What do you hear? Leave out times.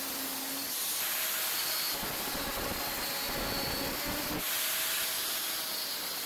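Angle grinder with a thin cutting disc cutting a notch into a car alternator's aluminium rear end housing. Its motor pitch sags and recovers as the disc bites.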